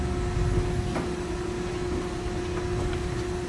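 Hydraulic power unit of a four-roll plate bending machine running with a steady hum while it drives the opposite lateral roll up into position at the start of the program's first step.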